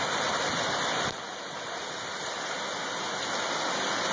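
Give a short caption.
Heavy rain shower pouring steadily, a dense even hiss.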